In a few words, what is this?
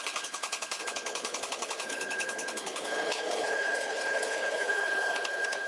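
machinery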